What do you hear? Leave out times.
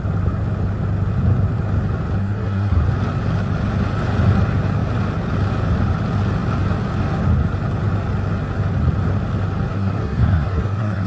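Heavy rain from a tropical depression beating on a car, with gusting wind, heard from inside the car: a loud, steady wash of noise over a strong low rumble.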